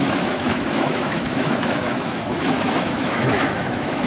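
Wallender Born ('Brubbel') cold-water geyser, a gas-driven mofette spring, erupting as a low foaming surge in its basin: a steady rushing, churning water sound.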